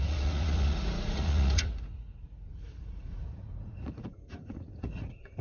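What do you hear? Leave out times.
A microfibre cloth wiping and rubbing the plastic blades and housing of a campervan roof vent fan.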